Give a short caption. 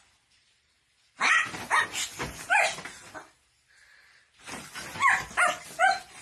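Black pug barking.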